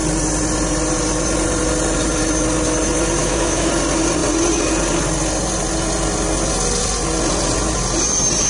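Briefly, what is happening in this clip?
PT-130 log band sawmill running: a steady machine drone with a held pitched hum that swells slightly a few times.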